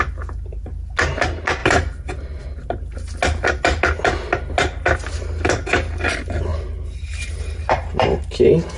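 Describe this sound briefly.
Magnesium clutch cover of a two-stroke KTM SX 85 engine being worked loose and lifted off the crankcase by hand.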